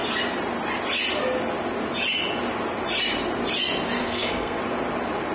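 Budgerigars giving short, soft chirps, about seven in a row at uneven spacing, the loudest about halfway through, over a faint steady room hiss.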